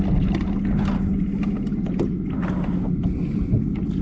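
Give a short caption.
A boat motor running steadily with a low hum as the boat moves off, with a few light clicks and knocks over it.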